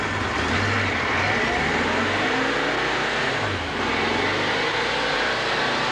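Kawasaki two-stroke triple motorcycle engine revving up through the gears on a rolling-road dynamometer. The pitch rises steadily, drops briefly at a gear change about three and a half seconds in, then rises again.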